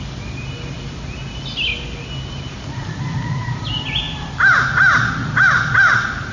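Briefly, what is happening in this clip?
Birds calling.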